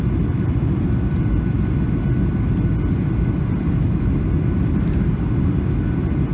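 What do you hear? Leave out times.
Steady cabin noise of a Boeing 737-800 in descent on approach: a deep, even rumble of airflow and its CFM56 jet engines, with a faint steady high whine above it.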